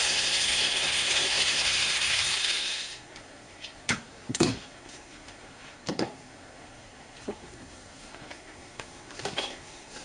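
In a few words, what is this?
power driver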